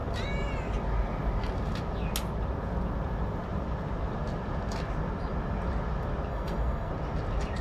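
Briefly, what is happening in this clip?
A cat meowing repeatedly.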